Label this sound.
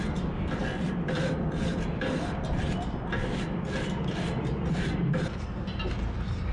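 bicycle rim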